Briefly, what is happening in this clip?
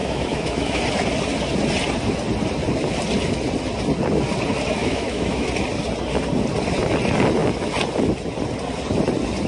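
Fishing boat at sea: a steady low rumble with wind buffeting the microphone and waves splashing against the hull.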